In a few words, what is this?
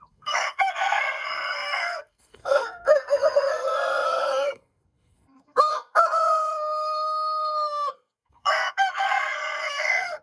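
rooster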